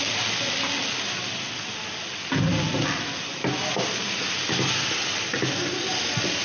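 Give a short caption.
Onion, garlic and tomato sizzling in hot oil in a nonstick frying pan, with a wooden spatula knocking and scraping against the pan as they are stirred.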